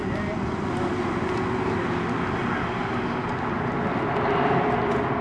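Street traffic: a vehicle's engine running steadily with road noise, swelling slightly about three and a half to four and a half seconds in.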